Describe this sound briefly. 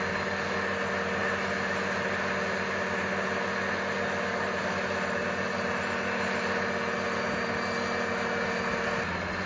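John Deere 8530 tractor's six-cylinder diesel engine running steadily under load, pulling a Horsch Pronto KR rotary-harrow seed drill.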